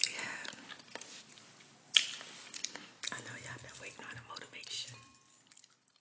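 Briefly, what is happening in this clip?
Close-miked mouth sounds of a person chewing a mouthful of instant cup noodles: wet smacks and sharp clicks, irregular and continuing throughout.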